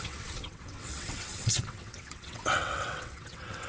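Water from a hose spraying on the car's body during a trunk leak test, heard from inside the trunk as a steady hiss. A single sharp tap comes about one and a half seconds in, and the hiss turns a little louder and brighter later on.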